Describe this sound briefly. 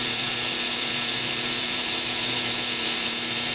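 AC TIG welding arc on aluminium from a Fronius MagicWave 230i: a steady buzzing hum of many stacked tones over a high hiss, running at 120 Hz AC frequency. It holds unbroken and fades out just after the weld ends.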